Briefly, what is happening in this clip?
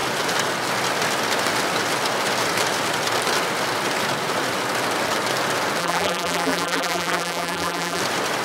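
Steady rain ambience: an even hiss of falling rain with fine patter of drops, unchanging throughout.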